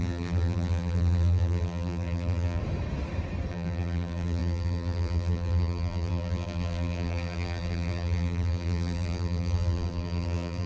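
Freight train of tank cars rolling past, its wheels on the rails making a steady low rumble. A faint high whine comes and goes in the second half.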